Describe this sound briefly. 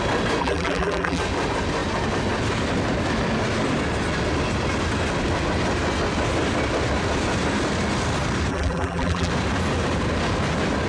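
Freight cars of a mixed freight train (covered hoppers, tank cars, a centerbeam flatcar) rolling past close by. Steel wheels make a steady loud rumble on the rails, with scattered clicks as they cross rail joints.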